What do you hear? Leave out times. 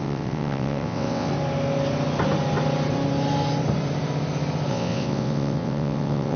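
Excavator engine running steadily as the boom and bucket are worked.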